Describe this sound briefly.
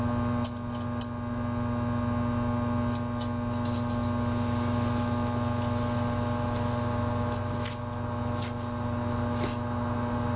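Steady electrical hum of power-substation equipment: a deep, loud buzz with a stack of steady overtones, broken now and then by sharp crackles.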